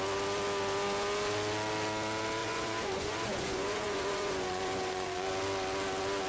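A 1000cc micro sprint car's engine running at high revs, heard from the cockpit as a steady high-pitched note over wind rush. About halfway through, the pitch briefly dips and wavers, then settles back to the same steady note.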